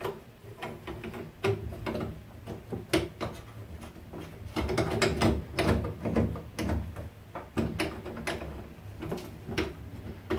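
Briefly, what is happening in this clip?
Hands working inside a combi boiler's pipework, fitting new pipe seals: irregular light clicks, knocks and rubbing of metal and plastic parts.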